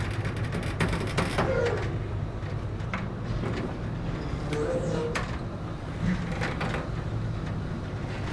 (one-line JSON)
{"title": "Almada, Portugal - Singing Metal bridge", "date": "2015-06-28 19:39:00", "description": "Metal bridge noises, scrapping, tension of metal from the water and nearby platform movements. Recorded in MS stereo with a Shure VP88 into a Tascam dr-70d.", "latitude": "38.69", "longitude": "-9.15", "altitude": "1", "timezone": "Europe/Lisbon"}